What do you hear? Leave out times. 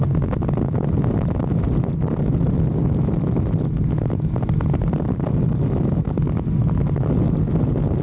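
Motorcycle engine running at a steady cruise, its note holding even, under heavy wind noise on the microphone.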